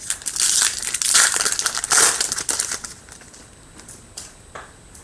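Foil wrapper of a football trading-card pack being torn open and crinkled, with two louder rips about one and two seconds in. The crinkling stops about two and a half seconds in, leaving faint handling of the cards.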